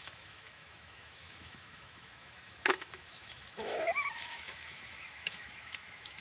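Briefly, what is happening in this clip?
Hand-picking sounds among coffee bushes.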